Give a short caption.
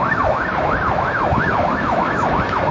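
Steady storm wind and rain noise.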